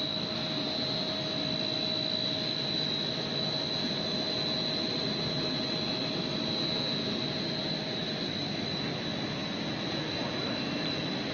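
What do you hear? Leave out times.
PET monofilament extrusion line running under test: a steady machinery drone of motors and drives with a constant high whine.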